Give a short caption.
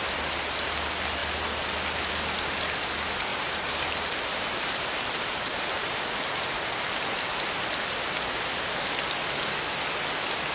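Steady rainfall: an even hiss thick with the patter of individual drops.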